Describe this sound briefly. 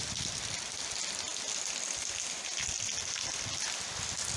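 Steady rain falling on muddy garden ground and puddles.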